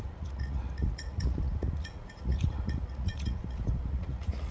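Wooden chopsticks clicking and tapping against each other and on a ceramic plate: a string of light, sharp clicks over dull low knocks of handling on the table.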